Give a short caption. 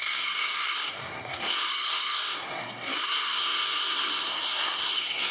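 A bench drill press boring into hard weld metal on an ignition flywheel, with a steady, high-pitched cutting noise.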